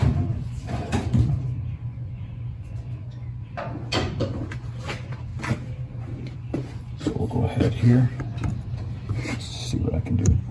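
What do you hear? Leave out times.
Scattered clicks and clatters of hand tools being handled on a wooden workbench, over a steady low hum.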